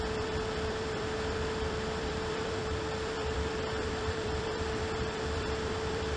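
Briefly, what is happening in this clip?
FPV model aircraft's motor and propeller, recorded by its onboard camera: a steady hum whose pitch creeps slowly upward, over a hiss of wind.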